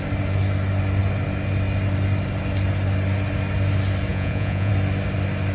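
Steady low mechanical hum, like a motor or appliance running, with a few faint clicks.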